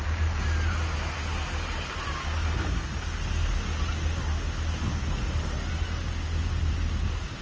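Steady outdoor background noise: a low rumble under an even hiss, with faint far-off voices now and then.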